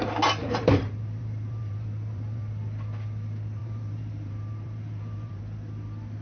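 A few quick clattering knocks as a hot cast-iron skillet is handled, then the steady hum of a countertop oven running as it preheats, with faint short beeps repeating every second or less.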